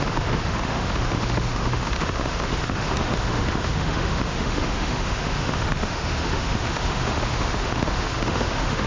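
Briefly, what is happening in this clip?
Heavy rain falling steadily on wet pavement.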